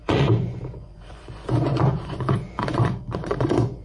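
Knocks and plastic clatter of a Tenker personal blender's cup being handled: a sharp knock about a third of a second in as the cup is set down on the worktop, then irregular clunks and clicks as the blade base is twisted off the cup.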